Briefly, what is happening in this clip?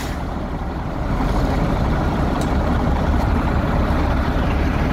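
International DT466E inline-six turbo diesel of a 1998 International 4900 truck idling steadily.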